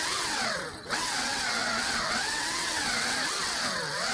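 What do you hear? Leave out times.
GEPRC Cinelog 35 FPV cinewhoop's brushless motors and ducted propellers buzzing, the pitch swooping up and down with the throttle.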